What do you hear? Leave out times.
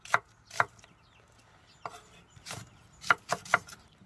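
Chef's knife slicing onion, red chili and green onion on a wooden cutting board: a dozen or so sharp knocks of the blade on the board at an uneven pace.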